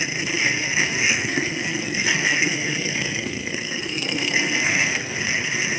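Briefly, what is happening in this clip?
Dirt bike engine running continuously as the bike is ridden along a dirt track, heard from a camera on the rider, its pitch rising and falling a little with the throttle.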